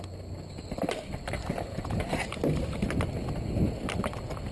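Roller hockey play on a hard outdoor court: irregular sharp clacks and knocks of sticks and puck, with inline skates scraping and striking the surface as players skate off a faceoff. The sharpest knock comes a little past halfway.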